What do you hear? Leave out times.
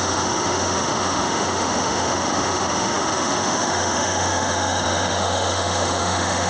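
Ford S-Max diesel engine running steadily during a forced diesel particulate filter regeneration, heard close to the tailpipe.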